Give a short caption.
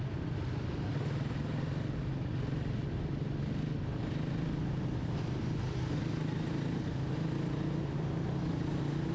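Quarter midget's single-cylinder Briggs & Stratton Animal four-stroke engine running steadily, heard from on board.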